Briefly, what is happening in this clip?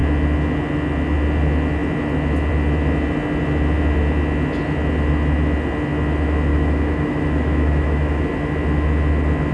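Airbus A320 jet engines heard in the cabin during the climb.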